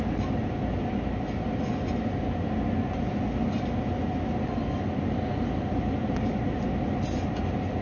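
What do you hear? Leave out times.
Steady drone of running refrigeration fans and machinery with a constant hum. A few faint clicks of metal parts being handled.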